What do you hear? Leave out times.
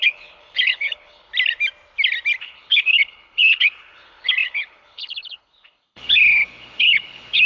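Robin singing: short chirping phrases repeated in loose runs.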